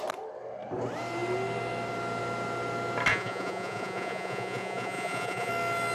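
Table saw switched on: the motor and blade come up to speed about a second in and then run steadily with a high whine. A single sharp knock about three seconds in.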